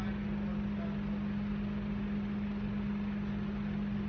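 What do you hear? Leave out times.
Scania DC9 9.3-litre five-cylinder diesel of a city bus, heard from inside the cabin.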